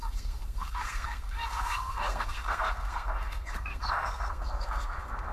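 Birds calling around a harbour: many short chirps and quick rising and falling calls, with rougher, louder calls about two and three and a half seconds in, over a steady low rumble.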